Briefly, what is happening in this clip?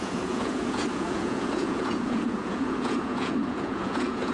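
Narrow-gauge steam locomotive working a short freight train past.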